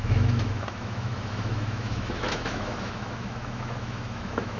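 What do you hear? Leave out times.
Off-road 4x4 truck engine running steadily at low revs.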